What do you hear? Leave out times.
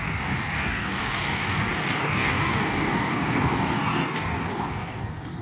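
A three-axle city bus driving past close by.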